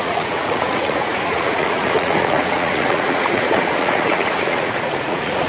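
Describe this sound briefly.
Shallow, fast-flowing rocky river running over stones: a steady rush and babble of moving water, heard close to the surface, with slow, slight swells in loudness.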